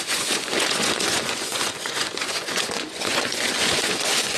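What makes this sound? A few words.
paper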